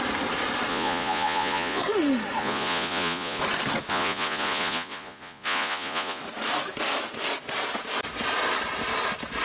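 Irregular crunching and scraping on packed snow, from sleds and footsteps, with a sharp knock and a short falling squeal about one and a half seconds in.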